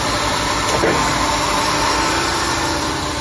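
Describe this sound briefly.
Associated Pacific hydraulic die-cutting press running with a steady machine hum.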